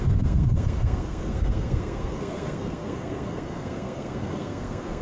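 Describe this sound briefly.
Leaves and twigs of a guava bush rustling as a guava is plucked.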